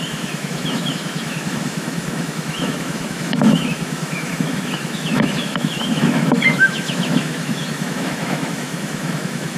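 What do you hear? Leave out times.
Small birds chirping over a steady low rumble of outdoor ambience.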